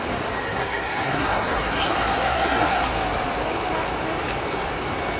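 Street traffic: a vehicle engine running with a low rumble that swells slightly in the middle, under faint voices.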